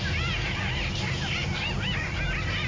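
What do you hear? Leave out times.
A dense chorus of many animals calling at once: a steady mass of short, high, rising-and-falling cries that overlap.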